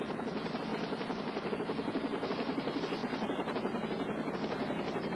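Air ambulance helicopter flying low, its rotor beating with a rapid, steady chop.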